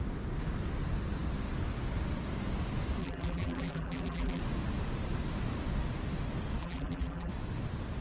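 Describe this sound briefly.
Steady rushing of Athirappilly Falls, water pouring over the rock face into the pool below.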